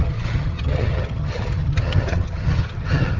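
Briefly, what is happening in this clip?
Wind rumbling on a handlebar-mounted action camera's microphone as a mountain bike rolls along a paved road.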